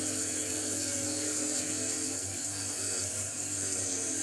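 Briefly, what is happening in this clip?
Bench grinder running with a wire wheel, a rusty toothed pipe-wrench jaw held against it and wire-brushed: a steady motor hum under a loud, hissing scratch of wire on steel. The motor's tone wavers as the part is pressed on and moved.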